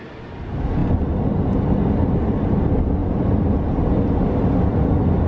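Steady low rumble of road and engine noise heard from inside a moving car's cabin, setting in about half a second in.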